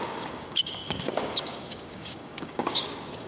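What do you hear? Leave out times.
Tennis rally on an indoor hard court.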